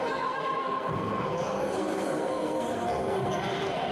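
A handball bouncing on the wooden floor of a large sports hall during play, with voices carrying through the hall.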